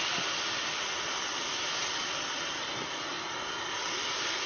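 Backpacking gas canister stove burning at an open flame, giving a steady hiss.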